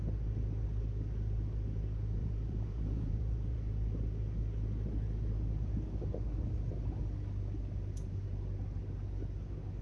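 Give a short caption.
Steady low rumble of engine and road noise inside a moving car's cabin.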